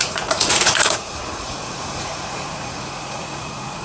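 Foil seasoning sachets crinkling as they are squeezed empty, a quick run of small crackly clicks for about a second. After that only a faint steady hiss remains.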